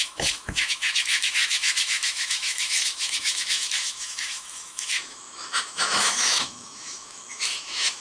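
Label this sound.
leather rubbing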